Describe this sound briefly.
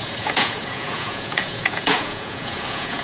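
Sewer inspection camera's push cable and reel being pulled back: a scattering of sharp, irregularly spaced clicks and knocks over a steady background hiss.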